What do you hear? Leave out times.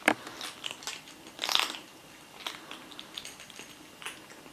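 Blue British Shorthair kittens crunching and chewing dry kibble.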